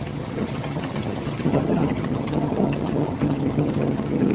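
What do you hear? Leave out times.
Steady heavy rain falling, with fine patters of drops throughout, and thunder rumbling in low rolls that swell several times.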